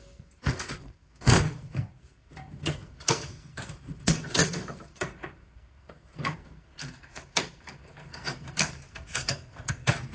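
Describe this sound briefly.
Irregular metal clicks, taps and small clatters of stainless steel kitchen equipment being handled: a lidded tank and its perforated insert tray.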